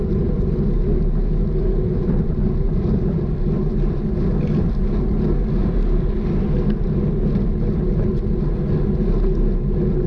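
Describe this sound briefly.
Steady wind rush buffeting the microphone of a bicycle-mounted action camera, with low tyre and road rumble underneath, unbroken while the bike rolls along at a steady pace.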